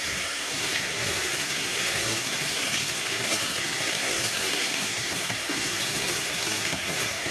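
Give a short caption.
Electric hand mixer running with its beaters churning sweet potato pie filling in a bowl.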